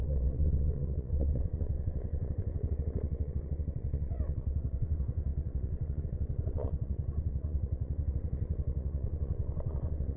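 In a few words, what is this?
scooter engine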